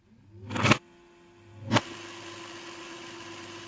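A mechanical whir rises quickly and cuts off abruptly within the first second. A sharp clunk follows about two seconds in, then a steady hum with hiss.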